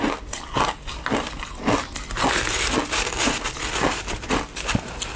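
Mouthful of shaved ice crunched and chewed close to a clip-on microphone: sharp crunches about three a second, with a finer crackling stretch in the middle.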